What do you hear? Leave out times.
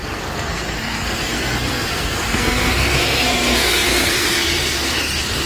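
Double-decker bus pulling away and driving past, its diesel engine running under a hiss of tyres on the wet road.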